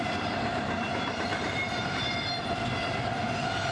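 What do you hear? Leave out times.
Double-stack container train rolling past close by, its wheels and well cars rumbling on the rails, with a steady high ringing tone over the rumble.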